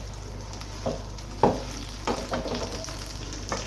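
Cut okra frying in hot ghee in a non-stick kadai, sizzling steadily while it is stirred with a wooden spoon. Several knocks of the spoon against the pan, the loudest about one and a half seconds in.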